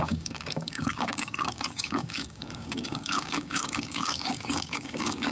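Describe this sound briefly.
Close-miked eating sounds of black-bean-sauce noodles (jjajangmyeon): wet chewing, lip smacks and clicks.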